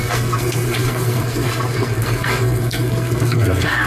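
Pot of hot pot broth bubbling steadily on the stovetop, with a constant low hum underneath and a few light clicks of chopsticks against the pot and dishes.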